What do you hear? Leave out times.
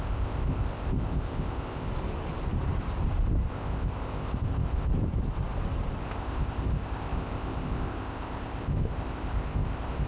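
Wind buffeting the camera microphone in irregular gusts, a low rumble over a steady background hiss.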